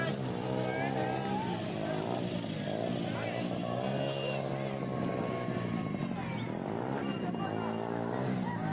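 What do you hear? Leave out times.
Motorcycle engines running as motorbikes ride slowly through a dense crowd, with many voices shouting over them.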